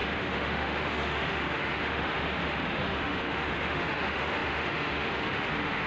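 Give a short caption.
Steady rushing noise of wind on the microphone, with a low rumble underneath.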